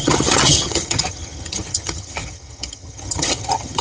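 Plastic clicks and taps as hands work at the Audi Q7's centre console trim panel, feeling for its release clips. A cluster of clicks in the first second, with the loudest about half a second in, then faint scattered ticks and one more click near the end.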